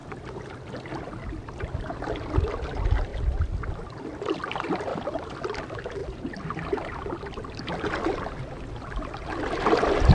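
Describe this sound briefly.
Gentle sea waves washing onto the beach, quiet.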